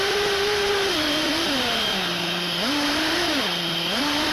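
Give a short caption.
SH PT21-P3 nitro glow engine of a 1/8-scale buggy, heard up close from on the car, revving up and down with the throttle.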